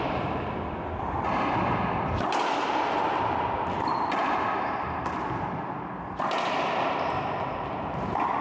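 Racquetball rally: the hollow rubber ball cracking off the racquets and the court walls, about five sharp hits roughly one to two seconds apart, each echoing in the enclosed court.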